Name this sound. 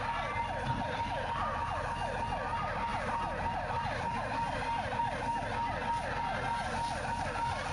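siren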